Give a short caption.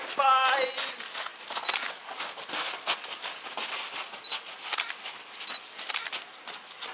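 Running footsteps crunching on packed snow, a quick steady patter all the way through.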